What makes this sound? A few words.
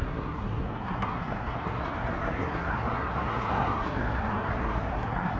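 traffic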